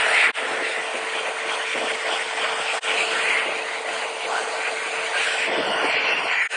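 AirBOX H compact stainless-steel hand dryer running, blasting a steady jet of air onto wet hands: a strong rushing hiss with a faint steady tone beneath it.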